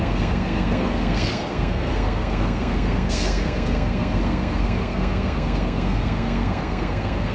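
Guy Arab LUF bus's diesel engine running steadily at low revs as the bus creeps slowly. Two short hisses of air break in, about two seconds apart.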